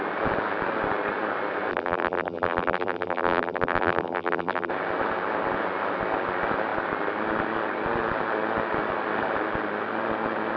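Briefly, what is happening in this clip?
FPV quadcopter's electric motors and propellers whining steadily under a dense rush of air, with wind buffeting the onboard microphone.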